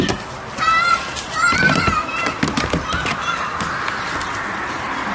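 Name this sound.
goat hooves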